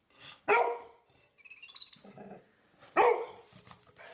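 Golden retriever barking at a toy mouse: two loud single barks about two and a half seconds apart, with fainter sounds between them.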